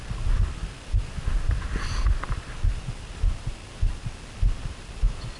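Irregular muffled low thumps and rumble on a body-worn camera, jostled as the climber walks and handles the rope on snow.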